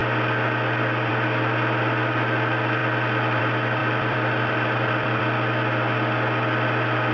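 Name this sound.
lathe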